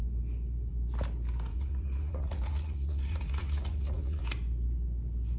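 A picture book's pages being handled and turned: a few soft paper rustles and taps over a steady low hum.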